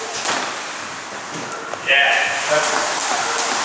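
Skipping rope slapping the gym floor in a steady run of light clicks, with a voice calling out over it in the second half.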